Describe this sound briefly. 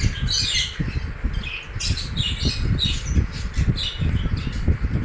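Cockatiel singing.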